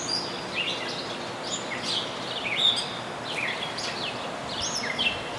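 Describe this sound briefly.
Wild birds chirping and calling, many short high chirps overlapping, over a faint steady hum.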